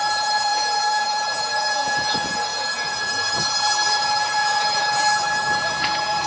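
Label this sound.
siren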